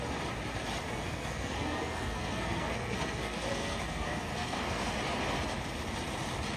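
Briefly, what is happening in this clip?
Steady roar of fire apparatus diesel engines running at the scene, their pumps supplying hose lines.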